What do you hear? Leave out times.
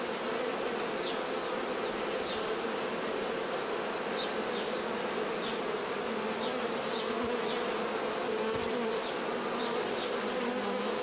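Honey bees buzzing, a steady even hum of many bees.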